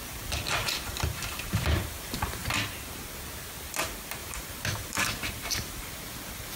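About a dozen faint, sharp clicks and taps at irregular intervals, with one heavier knock about one and a half seconds in.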